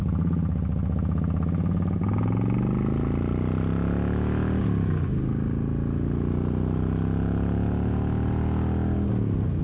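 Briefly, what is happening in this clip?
Harley-Davidson Ultra Classic's V-twin engine accelerating through the gears.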